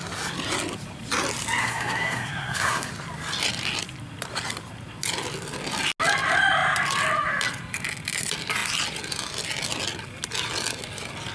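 A rooster crows twice, once about two seconds in and again, louder, just past the middle. Underneath, a wooden spoon knocks and scrapes as it stirs liquid in a metal frying pan.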